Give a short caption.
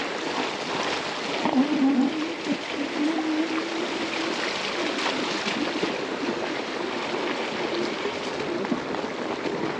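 Fat-tire electric bike riding a wet gravel trail: tyres crunching and hissing through puddles and water running down the track.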